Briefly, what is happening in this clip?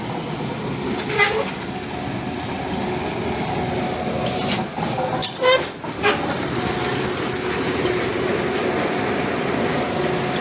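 Pile-drilling rig and site machinery running steadily.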